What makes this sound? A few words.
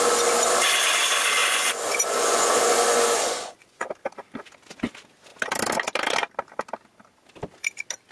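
belt sander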